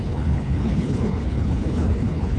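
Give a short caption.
Empty container flat wagons of a freight train rolling past: a steady rumble of steel wheels on the rails, with a few sharp clicks as the wheels cross rail joints.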